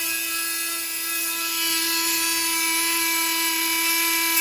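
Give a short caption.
Rotary tool with a cutoff wheel whining steadily at high speed, with repeated bursts of grinding as the wheel is touched to the steel of a Leatherman Wave to take material off an edge.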